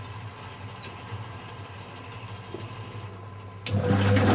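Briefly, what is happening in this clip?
Siemens Siwamat 285 washing machine's drum motor tumbling the load in the wash.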